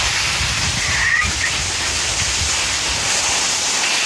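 Wind buffeting the microphone as an uneven low rumble, with one short high call about a second in.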